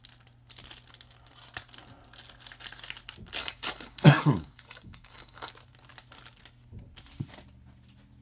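Foil wrapper of a 2012-13 Panini Crusade basketball card pack crinkling as it is torn open by hand, with one loud rip about halfway through that falls in pitch.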